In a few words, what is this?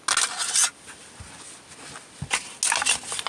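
scissors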